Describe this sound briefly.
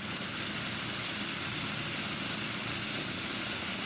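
Avro Lancaster bomber's four Rolls-Royce Merlin V12 engines running together on the ground, propellers turning, with a deep, even note that holds steady throughout.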